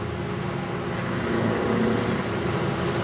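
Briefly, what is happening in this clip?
Scania V8 truck engine driving past under power.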